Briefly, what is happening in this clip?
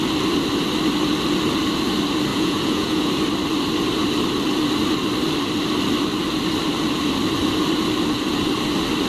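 Cafemasy hot-air coffee roaster running steadily, its fan blowing hot air through the glass chamber to keep the roasting beans swirling.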